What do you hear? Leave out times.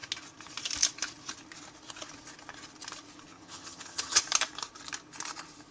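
Thin 50 g origami paper crackling and rustling as hands fold and collapse a pre-creased sheet.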